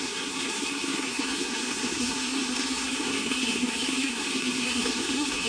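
Water running steadily into an old rusted iron STOM Cardiff cistern as it fills: a continuous rushing hiss with a rumble underneath.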